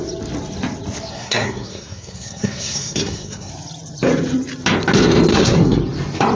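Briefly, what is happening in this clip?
Steel gate being closed and its barrel bolt worked: a run of metal clanks, knocks and scrapes.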